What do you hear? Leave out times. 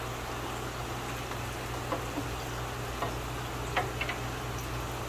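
Steady water trickling and bubbling in a rack of aquarium tanks over a low steady hum, with a few brief splashes as a fish net is worked through a tank.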